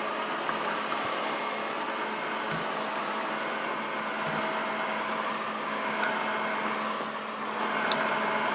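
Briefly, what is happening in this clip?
LeFant M500 robot vacuum running: the steady hum of its motor and brushes.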